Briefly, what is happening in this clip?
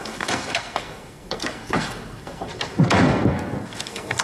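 Scattered footsteps and knocks on wood.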